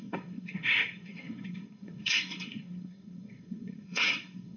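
A cat crunching dry kibble from an automatic feeder's bowl: four short, irregularly spaced crunches over a low steady hum.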